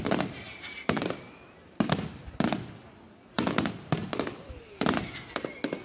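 Aerial firework shells bursting in a high fireworks display: a string of sharp bangs, some in quick pairs, each trailing off over about half a second, with thin whistling tones between them.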